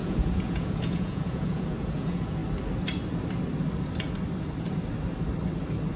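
Steel pliers knocking and clinking against a hot iron bar on an anvil as a scroll is pried out into a corkscrew: a dull knock just after the start, then a handful of light metallic ticks, over a steady low hum.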